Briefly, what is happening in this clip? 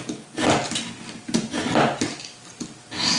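Scoring knife drawn along a ruler across .025-inch aluminum sheet.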